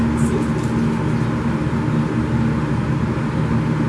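Steady mechanical hum with a constant low tone over a hiss, unchanging throughout.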